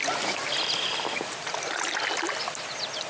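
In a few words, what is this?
paddling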